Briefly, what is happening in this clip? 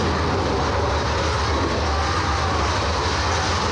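Mine-train roller coaster running through a rock tunnel: a loud, steady rumble of the train on its track.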